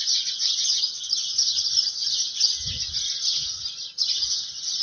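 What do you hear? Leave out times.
Steady, dense chirping of many birds, with a few faint low thumps.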